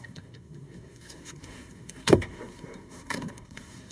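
A ratchet on a brake caliper's 14 mm mounting bolt: a few faint clicks, then a single sharp crack a little over two seconds in as the bolt breaks loose.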